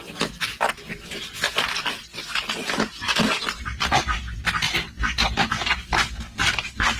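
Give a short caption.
Hands scraping, pressing and smoothing mud plaster and earth on earthen walls: a dense, irregular run of short crunching scrapes.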